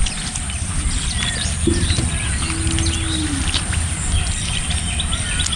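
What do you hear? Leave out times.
Open-field ambience: birds chirping with many short, scattered calls over a steady high-pitched buzz and low wind rumble.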